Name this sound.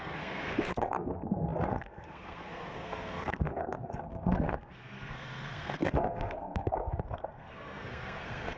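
wave pool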